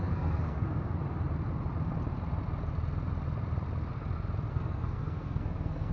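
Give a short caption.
Triumph Rocket III Classic's big three-cylinder engine running at low revs as the bike crawls along, a steady deep rumble, with other motorcycles' engines around it.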